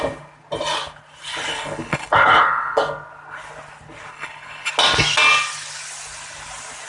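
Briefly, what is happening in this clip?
Metal spatula stirring in a metal wok: irregular scrapes and clanks of metal on metal, some with a brief ring.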